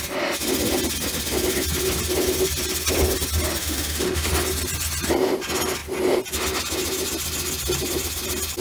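Super fine steel wool rubbed back and forth over a bronze-filled PLA (Bronzefill) 3D print, a steady scratchy rubbing in quick repeated strokes with a brief pause about five seconds in. This is the final steel-wool polishing stage that brings up the metal's shine.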